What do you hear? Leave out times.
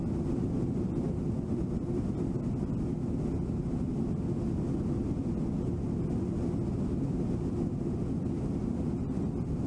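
Steady low rushing of the Brooks River's fast-flowing water, with no separate events standing out.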